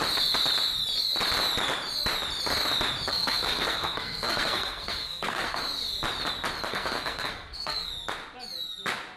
新吉里新翰宮, Huwei Township - In the temple
Firecrackers and fireworks, Many people gathered In the temple, Matsu Pilgrimage Procession
Yunlin County, Huwei Township